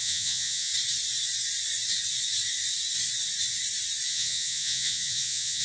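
Steady, high-pitched drone of an insect chorus in the trees, unbroken throughout.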